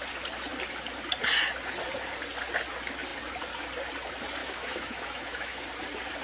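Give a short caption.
Shallow stream running steadily over rocks.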